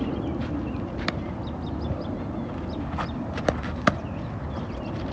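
A baseball slapping into a leather glove at first base: two sharp pops about three and a half seconds in, the second the louder, with a fainter pop earlier on. Faint bird chirps run over a steady low outdoor background.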